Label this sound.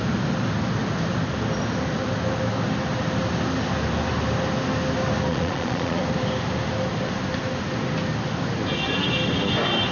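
traffic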